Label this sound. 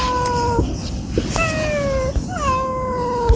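cat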